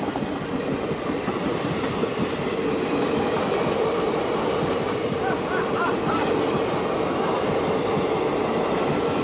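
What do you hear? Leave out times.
Passenger train coaches running past close by, with steady heavy wheel-and-rail noise.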